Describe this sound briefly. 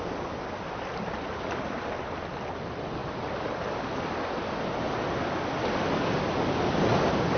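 Ocean surf washing in.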